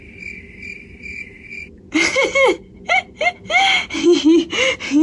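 A faint high pulsing tone for about two seconds, then laughter over a Skype video call, in short chuckles that rise and fall from about two seconds in.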